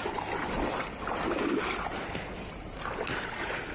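Shallow pond water sloshing and splashing as people wade through it and drag a cloth net by hand, with a few brief ticks in the second half.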